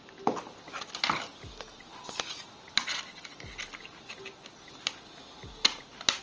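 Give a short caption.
A string of separate sharp clicks and taps of plastic: the Micromax Unite 3 smartphone's plastic body and back cover being handled and worked at.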